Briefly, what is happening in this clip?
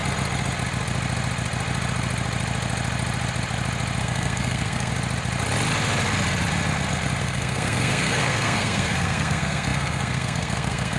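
Harley-Davidson Sportster's air-cooled Evolution V-twin idling.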